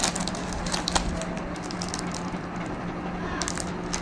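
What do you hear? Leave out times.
Crinkling and sharp clicks of a foil-laminate chocolate bar wrapper and its cardboard carton being handled, as a Nestlé Munch bar is pulled from the torn box.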